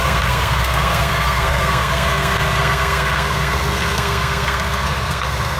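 Kubota M6040SU tractor's four-cylinder diesel engine running steadily under load while pulling a plow through dry soil. It fades slightly as the tractor moves away.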